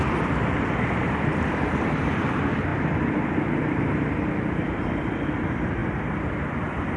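Steady street traffic noise from vehicles running on the road, a continuous low rumbling hiss with a faint engine hum in the middle.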